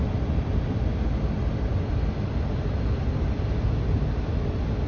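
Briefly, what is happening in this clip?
Vehicle engine idling, a steady low rumble heard inside the cab.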